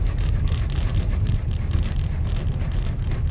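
Car tyres running over raised transverse rumble strips and road studs: a steady low road rumble with a rapid, uneven run of small thumps and clicks.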